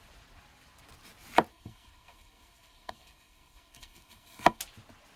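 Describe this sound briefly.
A broad-bladed kitchen knife slicing a whole onion into rings and knocking down onto a wooden cutting board.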